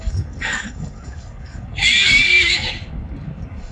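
A horse whinnying once about two seconds in, a high, wavering call lasting about a second. A short hissy sound comes just under a second in.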